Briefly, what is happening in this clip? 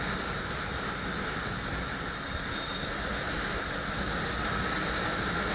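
Motorcycle riding at steady speed: continuous wind and road noise over the running engine.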